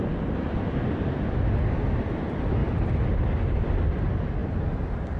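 Wind blowing across the action camera's microphone: a steady low rumble with a rushing hiss above it, rising and falling a little.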